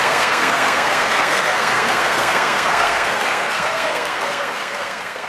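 Audience applauding with dense, steady clapping that fades away near the end.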